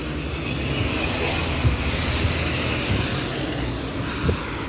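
Road traffic on a wet street: the tyre hiss of a passing car swells and fades over a steady low rumble.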